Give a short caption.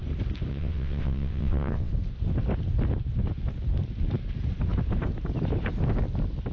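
Wind buffeting the camera's microphone: a loud, constant low rumble broken by frequent short pops and gusts.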